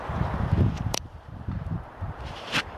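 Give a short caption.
Strong wind blowing in gusts.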